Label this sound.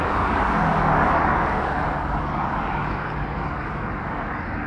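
engine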